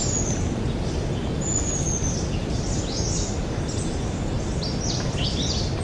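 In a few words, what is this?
birds and insects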